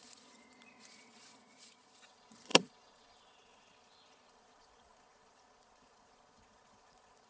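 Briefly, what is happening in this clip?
Sharp wooden knocks as a new stone axe head is tapped down into the slot of its cord-lashed wooden handle: two knocks.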